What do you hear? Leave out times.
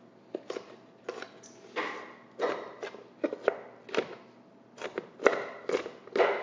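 Kitchen knife chopping fresh cranberries in half on a wooden cutting board.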